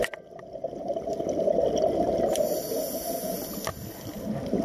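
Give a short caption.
A scuba diver's breathing heard underwater: a short hiss of inhaling through the regulator.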